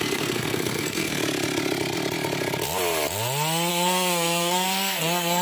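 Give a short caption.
Stihl two-stroke chainsaw cutting through a felled log.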